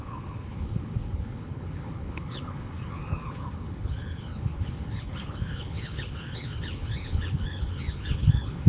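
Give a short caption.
Outdoor natural ambience.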